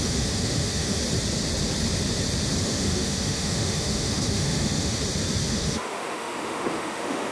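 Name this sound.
stream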